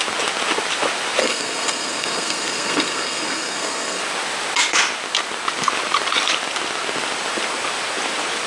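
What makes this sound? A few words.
crossbow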